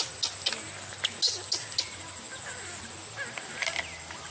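Baby macaque squeaking: a rapid run of short, sharp, high squeals that drop in pitch, about eight in the first two seconds, then a few fainter squeaks near the end.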